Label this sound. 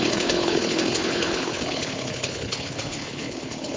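chainsaw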